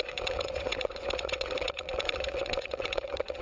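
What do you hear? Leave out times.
Mountain bike riding fast down a rough dirt trail, heard from a camera mounted on the bike: a steady rush of wind and tyre noise with constant rapid rattling of the bike and mount over the bumps.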